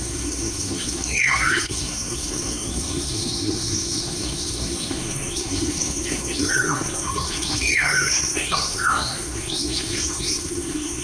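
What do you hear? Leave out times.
Birds chirping.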